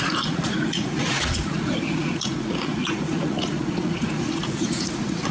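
Close-miked chewing: scattered small wet mouth clicks over a low steady hum.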